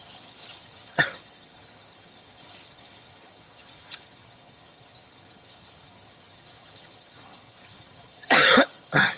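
A person coughing: one short cough about half a second in, then three loud coughs in quick succession near the end.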